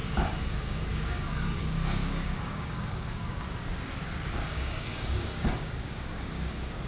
中山路614巷, Shengang Dist., Taichung City - In the alley
In the alley, in the market, Binaural recordings, Sony PCM D100+ Soundman OKM II